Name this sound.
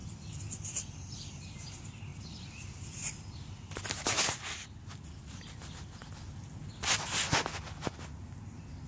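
handling noise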